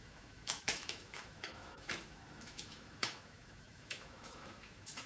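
Irregular light clicks and taps of plastic and small metal parts as a replacement screen is fitted into the lid of a Dell Inspiron 17 3721 laptop.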